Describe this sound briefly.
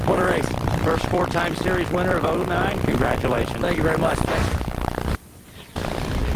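A man talking over a steady low rumble of dirt late model race cars' engines running on the track.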